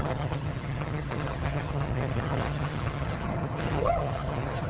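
Wind buffeting the action camera's microphone as a RadRover fat-tire e-bike coasts fast down a bumpy dirt trail without pedal assist, with scattered knocks and rattles from the bike over rough ground. A short rising whoop-like tone sounds about four seconds in.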